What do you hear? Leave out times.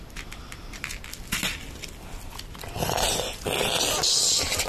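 Slime being kneaded by hand, with sand mixed into it.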